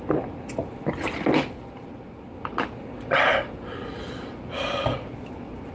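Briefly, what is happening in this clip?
Drinking from a plastic bottle with a screw cap.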